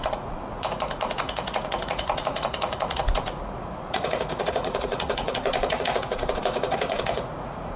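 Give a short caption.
Steady fast typing on a stock, unlubricated electro-capacitive (Topre-style) keyboard: a dense run of soft key presses.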